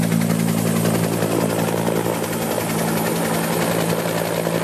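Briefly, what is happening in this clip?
Bell UH-1 "Huey" helicopter flying low past and hovering in to land, its rotor and engine loud and steady.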